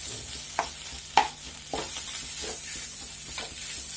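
Wooden spatula stirring and scraping mashed-potato and paneer stuffing around a nonstick frying pan, with irregular knocks against the pan, the loudest about one and a half seconds in, over a light sizzle of frying.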